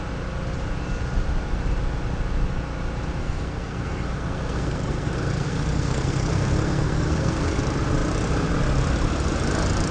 Nanzih District, Kaohsiung - Traffic Noise
Traffic Noise, Sony PCM D50